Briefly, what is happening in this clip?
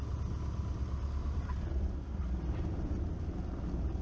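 Single-engine light aircraft's piston engine running at low power as heard from inside the cabin during the rollout after landing.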